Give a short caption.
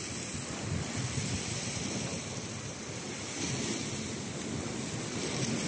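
Sea waves washing and breaking against a rocky shore, with wind buffeting the microphone: a steady rushing noise that swells and eases.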